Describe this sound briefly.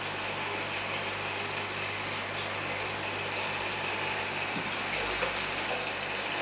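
Steady electrical hum and water noise from aquarium equipment running, with a few faint taps.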